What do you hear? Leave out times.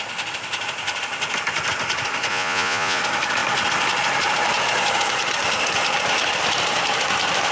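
Miniature ride-on steam locomotives running past on the track: the engines' exhaust and running gear make a loud, steady mechanical sound.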